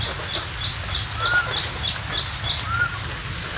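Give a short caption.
Outdoor bird ambience.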